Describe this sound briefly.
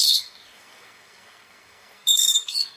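Orange-headed thrush (anis merah) singing in loud bursts of rapid, varied high notes.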